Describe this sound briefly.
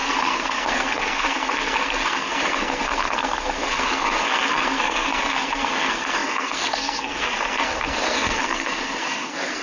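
Bicycle tyres rolling over a loose gravel dirt road, giving a steady rumble of tyre and road noise.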